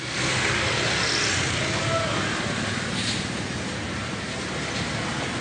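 Street traffic noise: a motor vehicle running close by, a steady rush that swells about half a second in, with a single knock a little before three and a half seconds in.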